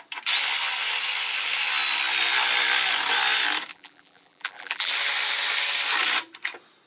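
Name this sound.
power ratchet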